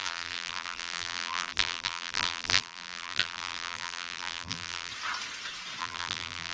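Steady crackling hiss in a police dashcam's audio, with scattered sharp clicks and a louder crackle about two and a half seconds in.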